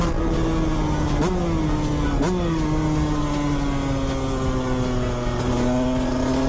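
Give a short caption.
KTM 125 SX two-stroke single-cylinder engine under way, its revs climbing under throttle and falling away off it, with several sudden drops in pitch at upshifts. Wind noise runs underneath.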